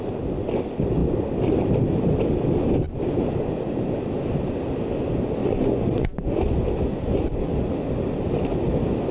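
Whitewater rapids rushing steadily around a raft, a low, dense noise of churning river water heard close to the surface, with a sharp click about six seconds in.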